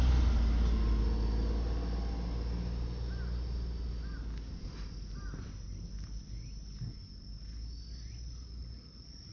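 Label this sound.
vehicle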